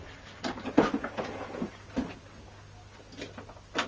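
Footsteps on a concrete floor and a series of sharp knocks and clicks as a plastic Flymo electric lawn mower is handled. The mower's motor does not run.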